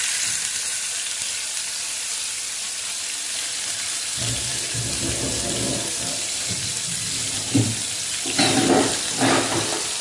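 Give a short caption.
Fish steaks frying in oil in a pan, a steady sizzle.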